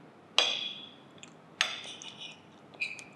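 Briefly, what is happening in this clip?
Steel knife and fork clinking against a dinner plate while a steak is cut.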